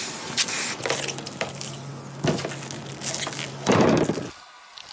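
Aerosol can spraying adhesive with a steady hiss for about the first second, then scattered rustles and clicks as a thin brass sheet is handled, with a loud rustling flex of the sheet about four seconds in.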